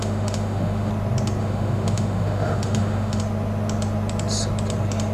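Irregular light clicks of a computer mouse and keyboard, over a steady low hum.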